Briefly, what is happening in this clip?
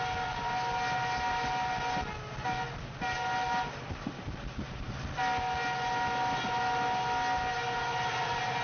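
Diesel locomotive air horn sounding long, steady multi-tone blasts.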